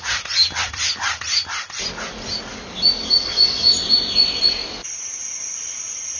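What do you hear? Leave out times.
Hand-operated air pump inflating an air mattress: rapid, regular pumping strokes, each a rasping rush of air.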